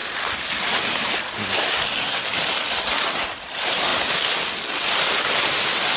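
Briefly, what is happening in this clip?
Footsteps of two people walking through a thick layer of dry fallen leaves, an uneven crunching and rustling that swells and dips with their strides.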